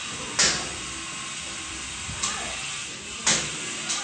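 Gas burners of a stainless steel four-burner range hissing steadily with lit flames. Four short, sharp clicks sound as the control knobs are turned.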